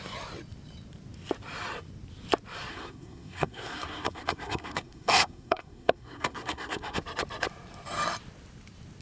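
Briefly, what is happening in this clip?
Large kitchen knife cutting a red chili pepper on a wooden cutting board: single sharp knocks of the blade on the board with scraping and rubbing between them.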